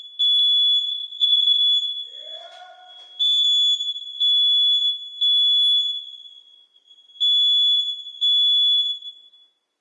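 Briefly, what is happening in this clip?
Hard-wired smoke detector sounding its alarm as it is tested after being installed.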